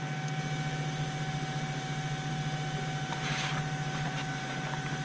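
Steady electrical hum with a thin high whine, with a brief soft rustle a little past halfway as hands handle the foam airframe.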